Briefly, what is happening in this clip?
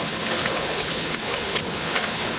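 Clicks, knocks and rattles of plastic and metal parts as a car's front-end hoses and connectors are pulled apart by hand.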